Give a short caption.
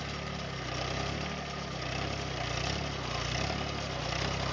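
Farm tractor engine running steadily.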